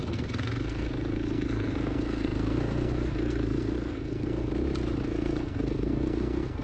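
Dirt bike engine running steadily at low throttle on a trail ride. The revs ease off briefly a couple of times near the end.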